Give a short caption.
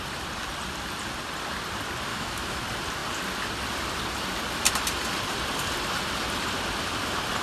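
Steady rain falling and pattering on a wet deck.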